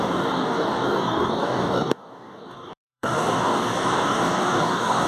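São Paulo Metro Line 1 train running out of the station: a loud, steady rushing noise that breaks off with a click about two seconds in. After a brief gap, a similar steady rushing noise comes back.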